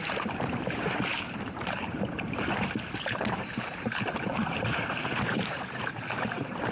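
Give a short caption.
Wind buffeting the microphone while choppy waves slap and splash irregularly against an inflatable kayak's hull.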